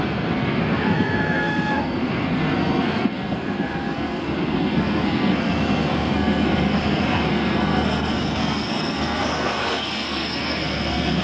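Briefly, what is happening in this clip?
Intercity 125 High Speed Train running through the station: the Mk3 coaches roll past with steady wheel-on-rail noise.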